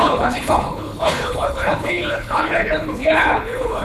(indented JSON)
{
  "title": "Ruìpíng Rd, New Taipei City - a small restaurant",
  "date": "2012-11-13 14:56:00",
  "latitude": "25.04",
  "longitude": "121.78",
  "altitude": "182",
  "timezone": "Asia/Taipei"
}